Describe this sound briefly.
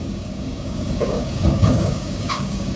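Restaurant work clatter: irregular knocks and clunks of things being handled and set down, over a steady background hum.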